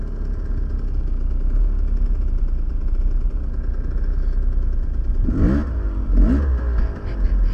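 Dirt bike engine idling, with the throttle blipped twice in quick succession about five and six seconds in, each rev rising and falling back.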